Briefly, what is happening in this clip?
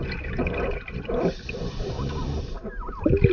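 Muffled underwater sound in a pool: a low water rumble with the hiss and bubbling of scuba breathing through a regulator.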